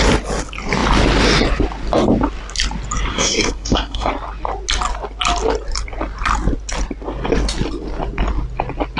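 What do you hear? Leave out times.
Close-up eating sounds: chewing, lip smacks and fingers working rice and curry on steel plates.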